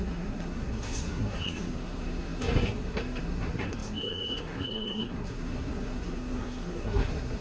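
Solaris Urbino 12 IV city bus running, a steady low rumble with knocks and rattles. Two short high beeps sound about four and a half seconds in.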